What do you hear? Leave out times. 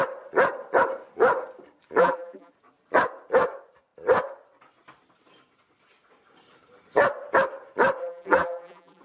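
Several dogs barking one after another in short runs of a few barks with pauses between: first a dachshund's barks.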